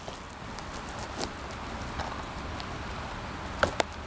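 Steady low rumble of distant road traffic, with a few sharp clicks of camera handling; the loudest two come about three and a half seconds in, as the camera starts to pan.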